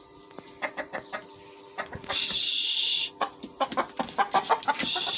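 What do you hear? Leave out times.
A flock of buff bantam chickens clucking and cackling in quick short calls.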